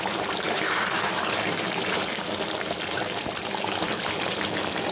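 Thick meat curry simmering in a metal kadai: a steady bubbling with many small pops, while a flat metal spatula stirs through the gravy.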